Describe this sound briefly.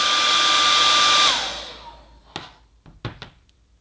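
Handheld hairdryer blowing with a steady whine, growing louder.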